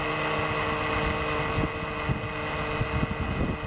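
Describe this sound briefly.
Fluid-extraction pump running steadily, sucking CVT fluid out of the transmission from the top through a hose.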